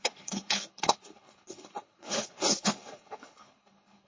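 Irregular light clicks, taps and rustling of handling, busiest about two seconds in.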